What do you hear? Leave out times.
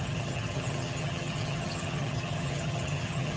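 Reef aquarium's water circulation running steadily: an even rush of moving, trickling water over a constant low pump hum.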